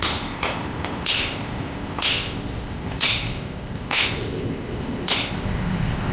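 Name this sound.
keyboard parts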